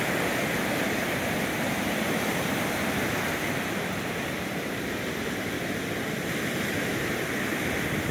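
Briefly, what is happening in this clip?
Ocean surf washing on the beach.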